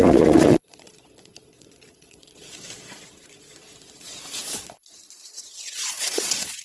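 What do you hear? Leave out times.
Raw potatoes being cut into wedges with a knife on a cutting board.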